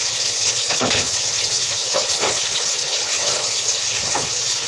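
Food sizzling steadily in hot oil in a frying pan, with a few sharp clicks, the loudest about a second in.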